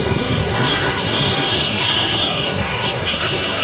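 Street traffic with vehicle horns honking, several steady horn tones overlapping and breaking off, over the hubbub of a large crowd.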